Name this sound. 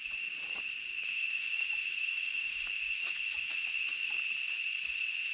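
cicada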